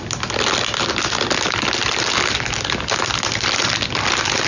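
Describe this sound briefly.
Crinkling and rustling of a balloon package as balloons are sorted and pulled out by hand. It goes on busily.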